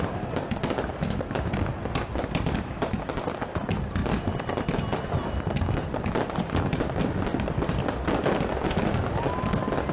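Aerial fireworks display: a dense, continuous barrage of bangs and crackles from bursting shells. A thin whistle sounds about halfway through, and another rises and holds near the end.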